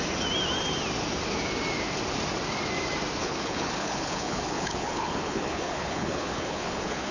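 Steady rushing of water from the poolside fountain and the ocean surf, with faint high chirps in the first few seconds.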